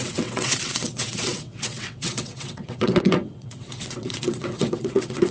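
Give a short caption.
A tint brush dabbing and stroking hair colour onto hair swatches on aluminium foil: many quick, irregular taps and brushing strokes. Aluminium foil crinkles as it is folded over the swatches.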